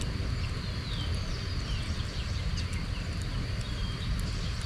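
Wood fire crackling in a steel fire pit, with scattered sharp pops, over a steady high insect drone and short falling bird calls.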